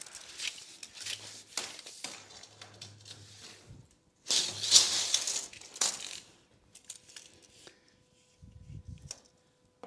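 Workshop handling noises as a plywood sheet is measured and marked: scattered clicks and knocks, with a louder scraping rush lasting about two seconds about halfway through.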